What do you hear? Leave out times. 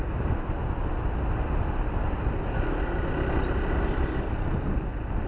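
Steady wind and road noise from a motorcycle riding through city traffic.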